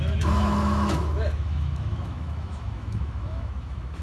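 An engine running steadily at idle with a low rumble, easing off over the last two seconds, most likely the scissor lift's power unit. A man's voice calls out briefly about half a second in.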